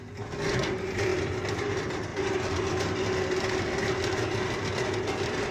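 Fuel transfer pump running steadily with a fast clatter and a steady hum, pumping drained jet fuel out of a drum up into a tanker truck. It comes up to full running about half a second in.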